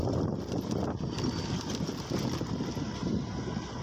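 Motorbike riding along with its engine running, under uneven wind rushing over the microphone.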